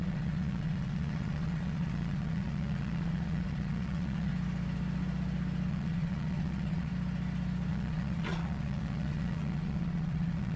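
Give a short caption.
Ford E350 bucket van's engine running with a steady low drone while its Telsta bucket lift works the boom.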